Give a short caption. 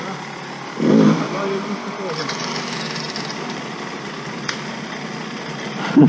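Enduro motorcycle engines revving in uneven bursts that rise and fall as the bikes are ridden up a steep gully, with voices calling out now and then.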